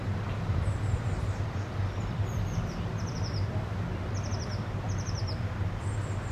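A small songbird chirping: a string of short, high, falling trills about once a second, over a steady low hum of background noise.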